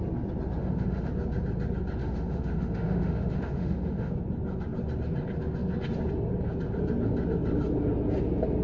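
Steady low background rumble with faint rapid scratchy ticks over it.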